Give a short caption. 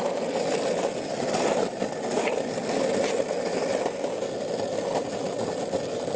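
Old Variflex skateboard on soft longboard wheels rolling over asphalt: a steady rolling rumble.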